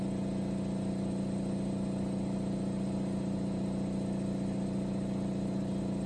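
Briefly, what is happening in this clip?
Siemens Siwamat XS 1060 front-loading washing machine running through a boil-wash programme with a steady, unchanging hum and whine.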